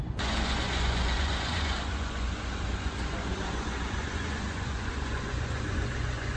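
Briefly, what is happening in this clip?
Diesel engine of a Mahindra Bolero running steadily at low speed as the SUV creeps along the car carrier's upper deck during unloading.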